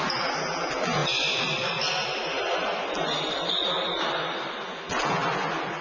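Basketball practice in a large gym: sneakers squeak on the hardwood court in short high squeals, and basketballs bounce, with one sharp thud about five seconds in.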